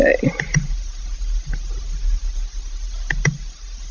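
A few faint, scattered clicks over a steady low electrical hum, after a single spoken word.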